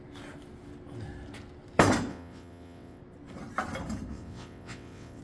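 Steel parts being handled on a metal workbench: a loud metal clank about one and a half seconds in, a lighter knock about three and a half seconds in, and small clicks in between, over a faint steady hum.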